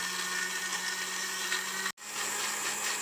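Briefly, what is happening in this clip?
Panasonic countertop blender running at a steady speed, grinding chillies, shallots, garlic and candlenuts with a little water into a wet spice paste.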